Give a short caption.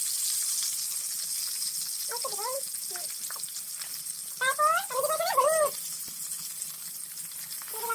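Pointed gourd slices sizzling steadily in hot oil in an iron kadai, a constant hiss.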